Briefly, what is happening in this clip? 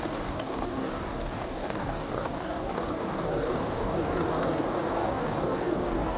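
Airbus A320's twin jet engines at takeoff power as the airliner rolls down a wet runway throwing up spray and lifts off.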